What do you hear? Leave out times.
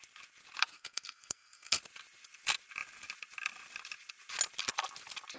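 Screwdriver turning small screws back into a bench power supply's metal case and circuit board: irregular sharp clicks and small metallic rattles.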